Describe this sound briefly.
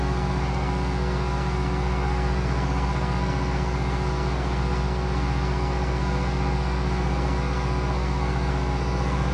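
An engine or motor running steadily at idle, an even, unchanging hum with no change in speed.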